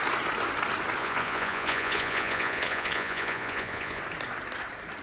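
A large seated audience applauding, a dense steady mass of clapping that gradually dies down over the last couple of seconds.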